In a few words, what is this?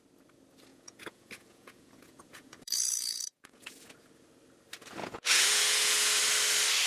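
power tool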